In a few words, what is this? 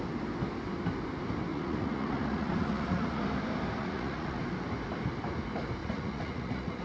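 train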